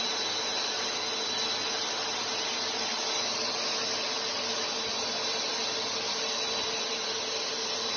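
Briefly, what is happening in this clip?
Three Bissell vacuum cleaners (a PowerLifter and two PowerForces) running together through hoses taped side by side, sucking up shredded paper and plastic debris: a steady drone with a thin high whine over it.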